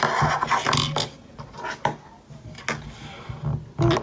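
Plastic Lego pieces and minifigures being handled: rubbing and shuffling, then a few separate sharp clicks.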